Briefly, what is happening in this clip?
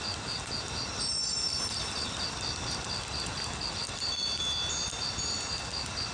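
Crickets chirping steadily in an even pulse.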